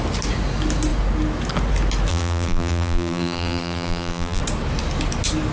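Irregular light clicks and taps of small plastic drone parts being handled and fitted, with one sharper click about five seconds in and a brief faint high tone near the middle.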